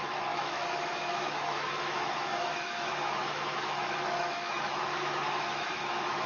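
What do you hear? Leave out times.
1994 Hoover Encore upright vacuum cleaner running steadily.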